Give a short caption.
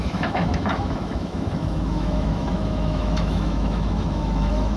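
JCB backhoe loader's diesel engine running steadily as the backhoe digs into the hillside, with a few sharp knocks from the bucket and arm at irregular moments.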